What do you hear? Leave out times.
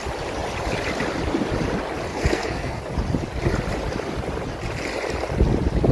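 Wind buffeting a phone's microphone over sea water lapping and splashing in the shallows.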